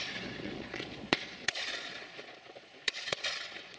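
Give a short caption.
Distant shotgun shots from a line of guns firing at driven partridges: about six sharp reports, mostly in quick pairs, left-and-right doubles.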